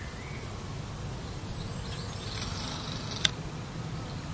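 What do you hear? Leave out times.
Outdoor ambience: a steady low background hum with faint bird chirps now and then.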